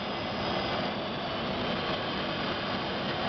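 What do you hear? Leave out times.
Jet dragster's turbojet engine running loud and steady at high power, with a faint whine over the roar.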